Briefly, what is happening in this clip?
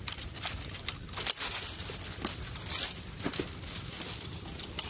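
Dry dead branches and grass rustling and crackling as sticks are gathered by hand, with irregular sharp twig cracks.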